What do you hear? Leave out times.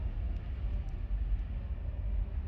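R142A subway train rumbling away down the tunnel, its low rumble slowly fading.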